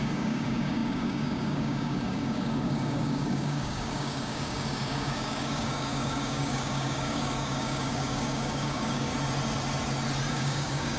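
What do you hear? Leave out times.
Cockpit noise of a CF-5D jet climbing out after takeoff: its twin J85 turbojets and the airflow over the canopy make a loud, steady noise with a low drone underneath.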